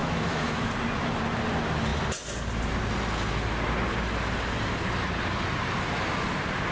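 Motor vehicle engine running amid steady traffic noise. About two and a half seconds in there is a brief dip, after which the hum turns to a deeper low rumble.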